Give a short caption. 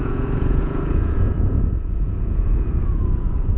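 Suzuki Burgman Street 125 scooter's single-cylinder engine running as it rides at about 30–37 km/h, heard from the rider's seat. A steady low rumble dominates, with a faint whine that rises and falls several times.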